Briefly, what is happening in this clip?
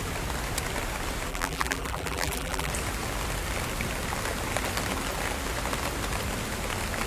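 Steady rain.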